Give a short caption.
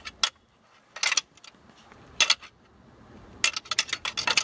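Deer antler tines knocked and clicked together in gloved hands.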